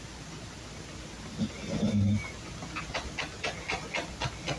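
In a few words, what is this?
marker pen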